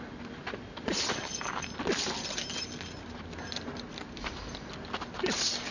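Gloved jabs landing on a filled heavy punch bag: a few sharp thuds, the hardest about a second in, a second later and near the end, with the bag's hanging chain jangling after each hit.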